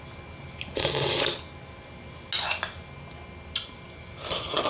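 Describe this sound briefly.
Spoonfuls of soup slurped from a small bowl, three longer slurps with a few sharp clicks of the spoon against the bowl between them, and quiet chewing.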